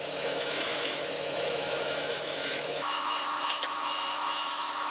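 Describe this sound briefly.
Turning chisel cutting a spinning silverberry blank on a wood lathe: a continuous scraping, shearing noise over the steady hum of the lathe, the sound changing abruptly at several cuts in the footage.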